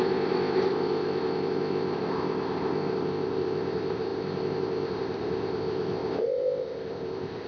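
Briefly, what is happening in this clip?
Airliner cabin noise during descent: a steady rushing roar with a constant droning tone from the engines.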